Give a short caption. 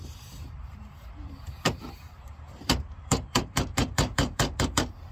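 Sharp metallic clicks of a hand tool working old nails and staples out of a wooden drawer front. There are a couple of single snaps.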